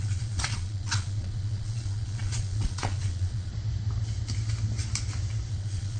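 Scattered light clicks and taps as Bengal kittens scamper on a tile floor and bat a foil gift bow, over a steady low hum.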